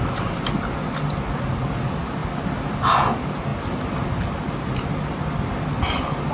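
A person slurping and chewing spicy instant noodles. There is one loud, short slurp about three seconds in and a softer one a little after six seconds, with faint mouth clicks between.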